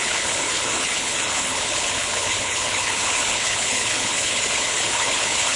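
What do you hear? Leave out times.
Band sawmill running, its blade ripping lengthwise through a large, very hard acacia log: a steady, dense machine noise.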